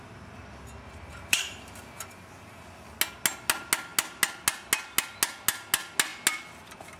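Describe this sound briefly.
Metal tools striking and working on the Subaru EA82 engine where it is stuck on the bellhousing dowel pins.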